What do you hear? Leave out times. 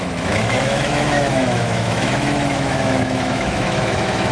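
Propane-fuelled Yale GLP110 forklift engine running.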